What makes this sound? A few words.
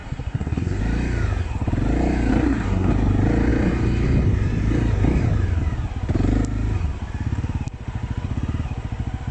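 motorcycle engine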